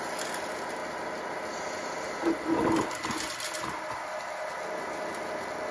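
A 1/14 Tamiya Grand Hauler RC truck's electric motor and gearbox whirring steadily under load while its rear drive wheels spin on dusty concrete against the pull sled. A few brief louder knocks come about two and a half seconds in.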